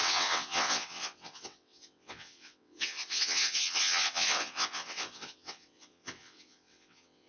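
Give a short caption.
Foil baseball-card pack wrappers being torn open and crinkled, in three spells of crackling with short quiet pauses between.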